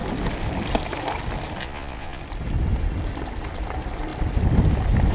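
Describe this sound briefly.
Wind buffeting a bike-mounted action camera's microphone in gusts while a mountain bike rolls over dirt singletrack, with low rumble from the tyres and trail.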